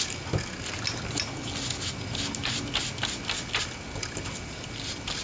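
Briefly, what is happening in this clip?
Small archival ink pad being dabbed and rubbed along a paper strip on a craft mat.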